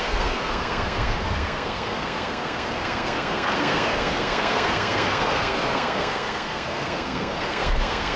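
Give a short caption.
Sea waves washing and splashing against concrete tetrapods.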